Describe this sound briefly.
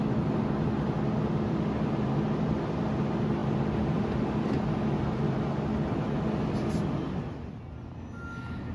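Autocar ACX front-loader garbage truck with an Amrep body.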